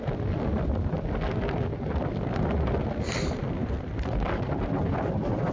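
Wind buffeting the microphone: a steady low rumble, with two brief higher hisses, one midway and one near the end.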